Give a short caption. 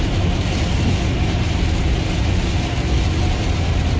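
Steady road noise inside a Tesla's cabin on a wet highway: a constant low rumble with tyre noise from the rain-soaked pavement.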